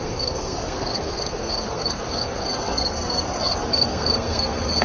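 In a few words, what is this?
insect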